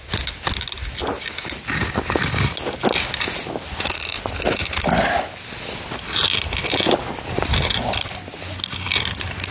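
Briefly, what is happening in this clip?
Dry twigs and brush crackling and snapping in quick, irregular clicks.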